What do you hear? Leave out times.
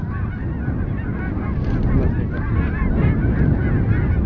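A large flock of geese honking in flight, with many calls overlapping into a steady chorus over a low rumble.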